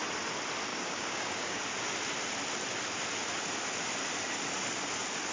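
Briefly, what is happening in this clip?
Small waterfall cascading over bare rock into a river: a steady, unbroken rush of falling water.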